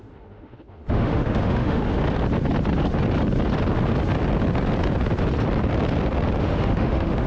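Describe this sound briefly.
Onboard sound of a stock car racing.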